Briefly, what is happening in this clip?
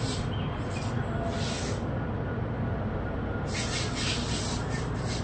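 Indian palm squirrel giving rapid high-pitched chirps in two bouts of quick short notes, over a steady low background rumble.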